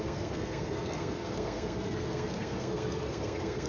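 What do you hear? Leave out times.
Engine oil running in a thin stream from the open drain of a dry-sump oil tank into a catch container.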